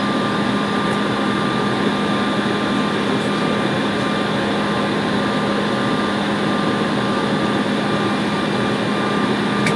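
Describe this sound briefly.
Steady cabin noise inside an Embraer E190 jet airliner taxiing on the ground, with engines at idle and air-conditioning hiss, a low hum and a thin steady whine.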